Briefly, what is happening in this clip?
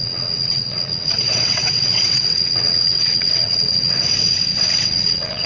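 An insect trilling outdoors, a single steady high-pitched tone that never breaks.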